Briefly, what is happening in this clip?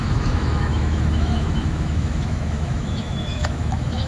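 Outdoor ambience at the pond edge.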